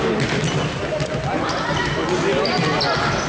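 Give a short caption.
Indoor football on a wooden sports-hall floor: indistinct voices of players and onlookers calling out throughout, with the ball being kicked and bouncing, echoing in the large hall.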